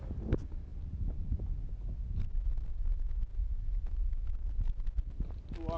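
Wind buffeting a body-worn camera's microphone, a steady low rumble, with scattered knocks and clicks from footsteps and jostling kit.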